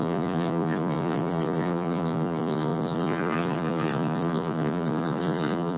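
Water pouring steadily from a plastic pitcher into a pot of potato chunks, splashing and trickling.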